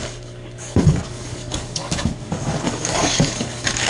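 Rummaging in a box of kitchen items: scattered rustles and light clicks, with one sharp knock about a second in as something is set down or bumped.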